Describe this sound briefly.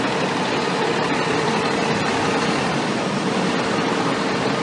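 Fire engine's diesel running as it backs into its bay.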